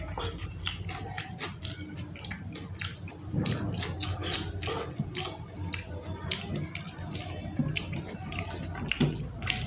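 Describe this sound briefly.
Close-miked wet eating sounds from eating rice and chicken skin curry by hand: the fingers squelch through curry-soaked rice on the plate, with mouth smacking and chewing, made up of many small, irregular wet clicks. A steady low hum runs underneath.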